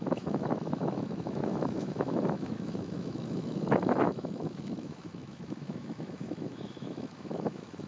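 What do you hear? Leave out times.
Wind buffeting the microphone of a camera moving alongside a cyclist, rising and falling in uneven gusts.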